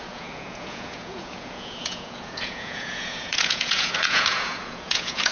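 A paintbrush stirring and tapping in a plastic palette well, mixing watercolour: a rapid run of scratchy clicks a little past the middle, then a shorter run near the end.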